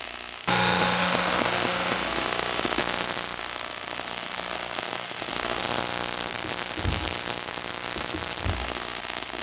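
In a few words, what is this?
model airplane engine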